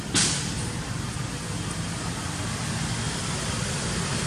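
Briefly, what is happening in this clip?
Steady low rumble with a hiss over it, with no calls standing out.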